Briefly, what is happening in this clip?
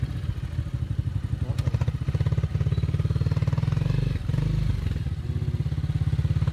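Motorcycle engine of a Philippine tricycle (motorcycle with sidecar) running steadily under way, heard from the sidecar.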